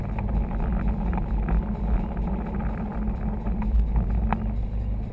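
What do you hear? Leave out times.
Inside the cabin of a 2011 Subaru STI cruising at about 40 mph with the windows closed: a steady low rumble of engine and road noise, with the air-conditioning running and a few faint clicks or rattles.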